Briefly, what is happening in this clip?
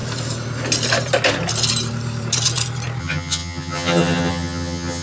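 Backhoe loader's diesel engine running steadily, with irregular clinks and scrapes of crushed stone being pushed and raked level.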